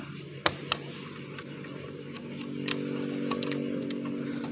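Scattered light clicks and taps from handling the plastic clamp and wing post of a rubber-band model plane while a rubber band is hooked on, over a steady low hum that grows a little louder about halfway through.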